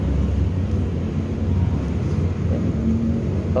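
Steady deep rumble of background noise with no clear beginning or end, with a man's voice briefly near the end.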